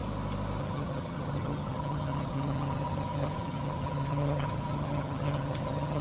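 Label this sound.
backhoe loader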